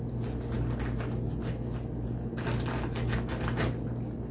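Thin clear plastic bag crinkling faintly as it is handled, in irregular crackles that grow busier in the second half, over a faint steady low hum.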